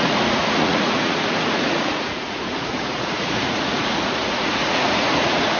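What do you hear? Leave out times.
Sea waves washing onto a beach: a continuous rush of surf that swells and eases in turn as each wave comes in.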